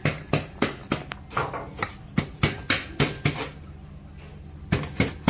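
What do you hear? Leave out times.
Wooden pestle pounding garlic, chili and scallion roots in a metal pot.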